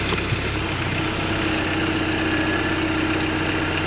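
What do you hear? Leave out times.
Homemade tractor's engine running steadily while driving a hydraulic log splitter.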